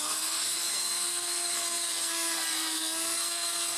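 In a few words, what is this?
router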